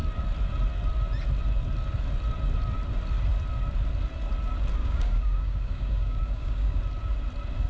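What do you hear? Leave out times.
Wind buffeting the microphone of a moving bicycle: a steady low rumble.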